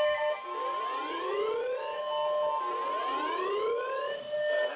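A siren whooping: its pitch sweeps upward again and again, a new rise starting about every second and a half. A steady tone runs underneath and stops near the end.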